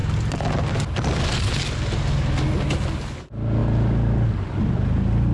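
Small boat's outboard motor running steadily while dry reeds brush and scrape along the boat for the first few seconds. About three and a half seconds in the sound drops out abruptly and the motor comes back louder.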